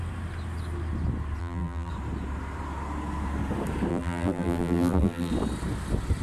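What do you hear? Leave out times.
New Flyer C40LF natural-gas transit bus pulling away and passing close by.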